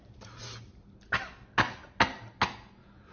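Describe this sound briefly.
A man coughing in a fit of short, sharp coughs.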